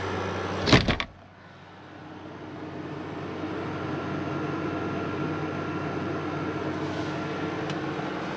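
About half a second in, the camper shell's rear window shuts with a bang. Then the truck-camper air conditioner hums steadily, powered from a lithium battery through an inverter and drawing about 450 watts.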